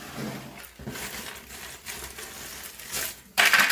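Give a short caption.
Cardboard pieces of a 1000-piece Ravensburger jigsaw puzzle clattering and rustling as the assembled puzzle is broken apart by hand and the pieces are scooped into the box.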